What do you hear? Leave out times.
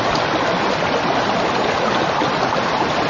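Steady rush of flowing water, with a few small clicks and smacks from chewing soft fruit.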